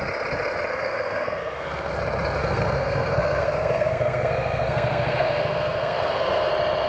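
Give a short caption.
RC Volvo L250G scale wheel loader working its bucket, with a steady motor and engine hum that wavers in pitch as it loads.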